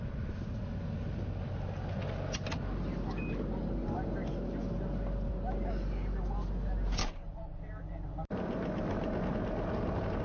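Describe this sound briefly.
A New Holland compact track loader's diesel engine runs steadily while it carries a round hay bale on its bale spear.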